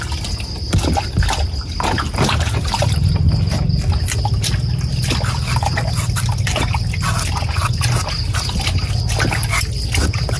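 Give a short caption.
Hands washing leafy vegetables in a plastic basin of water: irregular splashes, sloshing and drips.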